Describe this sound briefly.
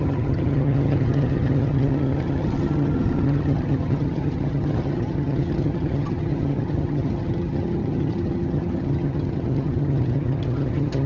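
Steady low rumble of a car's engine and tyres on a wet road, heard inside the cabin while driving slowly in rain.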